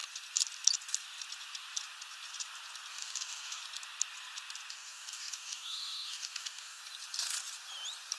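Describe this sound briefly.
Small birds pecking at sunflower seeds on a feeder tray: scattered sharp clicks and ticks of beaks on seed husks and wood, some louder than others, over a steady faint hiss, with a few faint high chirps.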